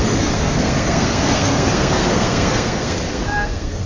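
Sea waves breaking and surf washing in close to the microphone: a loud, steady rush of water that eases off near the end.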